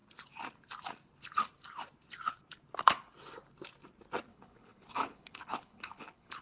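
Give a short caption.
Frozen ice being bitten and chewed.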